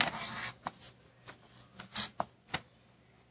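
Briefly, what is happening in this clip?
Black felt-tip marker drawing letters and bond lines on lined notebook paper: short, faint, irregular strokes separated by pauses.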